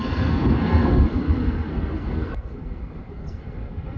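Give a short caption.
Jet engines of an Airbus A320 climbing out after takeoff.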